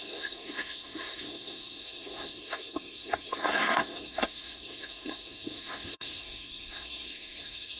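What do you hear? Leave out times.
Steady high-pitched chorus of insects such as crickets.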